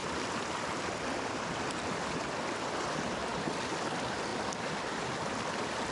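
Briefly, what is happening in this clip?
Mountain creek water rushing steadily, a continuous even sound of flowing water.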